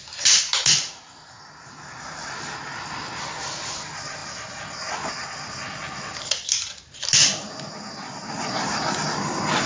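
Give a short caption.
Handheld blowtorch.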